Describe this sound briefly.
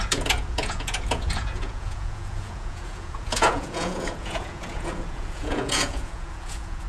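Hydraulic engine hoist being pumped by hand to lift an old Dodge flathead six engine on its chain: irregular metal creaks, clicks and clunks.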